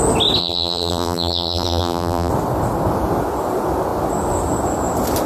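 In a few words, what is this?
songbird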